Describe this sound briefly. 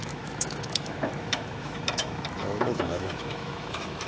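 Steady workshop background noise with scattered small metal clicks and taps as bolts are threaded by hand into the hood hinges of a Ford F-250 while the hood is held up.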